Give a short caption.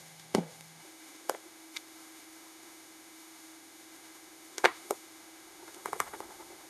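Gloved hands handling a steel hatchet head on a paper towel: scattered taps and clicks of the metal and bottle being set down and picked up, with paper rustling as the head is wiped. A faint steady hum runs underneath.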